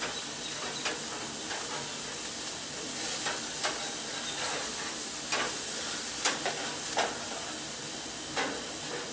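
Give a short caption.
Burgers sizzling on a gas grill, a steady hiss broken by repeated sharp clicks and scrapes of a metal utensil against the grate.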